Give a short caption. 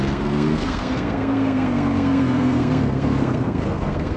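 Yamaha WR450F four-stroke single-cylinder dirt bike engine running hard under the rider, its pitch repeatedly rising and falling as the throttle is opened and closed through the gears.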